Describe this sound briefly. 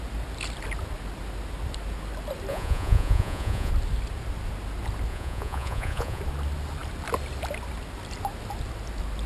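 Kayak paddle strokes through calm water.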